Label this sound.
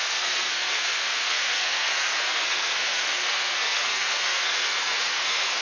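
car wash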